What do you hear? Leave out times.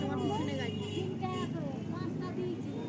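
Bustle of a street market: several people talking at once, over a steady hum of road traffic.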